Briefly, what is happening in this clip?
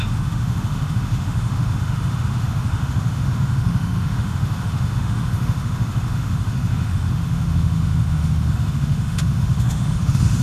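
Steady low rumble of wind and road noise picked up by a helmet-mounted action camera on a moving bicycle.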